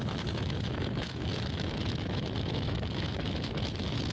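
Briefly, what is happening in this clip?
A passenger ferry's engine running steadily under way, a constant low drone beneath heavy wind noise on the microphone.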